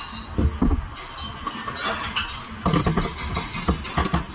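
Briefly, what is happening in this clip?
Irregular metallic clanks and knocks of a hand tool on a car's front strut top mount and its nuts, over low workshop background noise.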